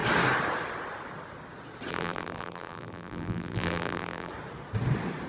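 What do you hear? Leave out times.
Squash ball being struck by racquets and hitting the court walls during a rally.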